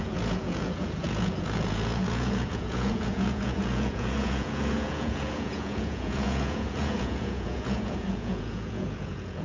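Massey Ferguson 290 tractor's four-cylinder diesel engine running steadily while driving a PTO-powered grass topper, over a constant clatter of rattles and knocks.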